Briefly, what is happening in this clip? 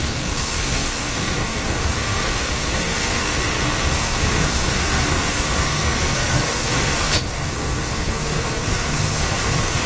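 Steady hiss of steam escaping from a standing narrow-gauge steam locomotive, built in Manchester in 1958.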